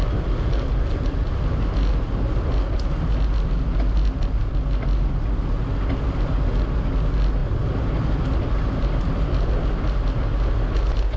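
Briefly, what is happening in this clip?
Wind rushing steadily over the microphone while riding a bicycle, with a few sharp clicks scattered through it.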